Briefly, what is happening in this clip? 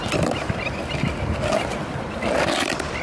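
Plastic laundry basket scraping and knocking on a concrete slope.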